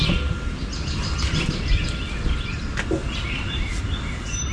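Outdoor background: small birds chirping repeatedly over a steady low rumble of ambient noise, with a single sharp click about three seconds in.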